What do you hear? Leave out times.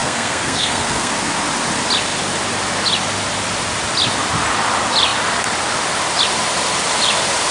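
Wind rustling through the leaves of surrounding trees.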